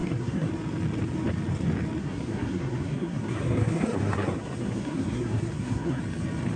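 Motorboat under way at speed: a steady engine drone mixed with rushing noise, swelling briefly about three and a half seconds in.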